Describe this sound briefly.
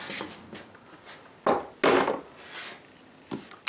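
Metal bar clamps clanking and clicking as they are set and tightened over a freshly glued wood patch.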